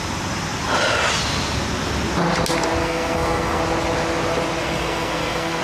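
Small rechargeable circulator fan switched on with a click about two and a half seconds in, then running steadily with a motor hum and a few steady tones.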